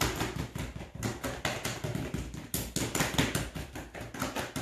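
Two people tapping their breastbones with their hands during a held in-breath, a fast irregular patter of many taps a second.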